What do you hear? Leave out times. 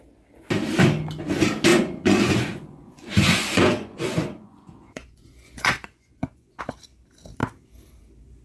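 A small hatchet splitting kindling from a block of wood: a series of sharp, separate knocks and cracks as the blade strikes and the wood splits.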